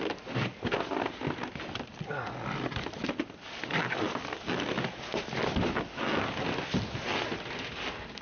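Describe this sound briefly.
Stiff canvas of a wall tent's door flap rustling and flapping as it is pulled open and pushed through, with scattered knocks and thuds and steps on snow.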